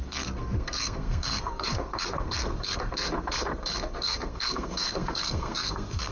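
Socket ratchet clicking in steady strokes, about three clicks a second, as it turns out the bolts that join the two halves of a classic Mini 8.4-inch front brake caliper.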